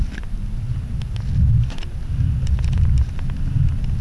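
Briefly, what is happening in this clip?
Wind buffeting the microphone of an action camera on a bicycle descending a paved road, a dense low rumble with frequent small knocks and rattles from the bike over the surface.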